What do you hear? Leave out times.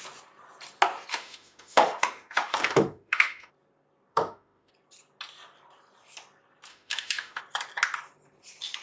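Irregular unboxing handling noises: a run of short rustles, scrapes and sharp clicks as a cardboard phone box, its insert and plastic-wrapped accessories are handled and set down on a table, with a few brief silent gaps.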